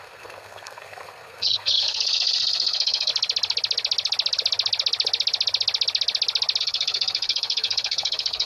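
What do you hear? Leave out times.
Bar-winged prinia (ciblek) giving a loud, rapid, high-pitched trill.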